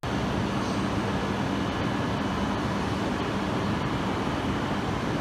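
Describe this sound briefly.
Steady hum and whir of a standing E5 series shinkansen train and the platform around it, with a low hum running underneath.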